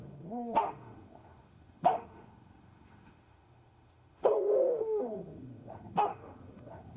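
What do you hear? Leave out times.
A dog howling: about five long wails, each sliding downward in pitch.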